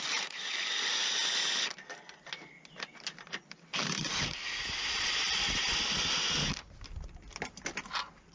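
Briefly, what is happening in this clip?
Ratchet wrench turning a bolt on a van's gearbox casing.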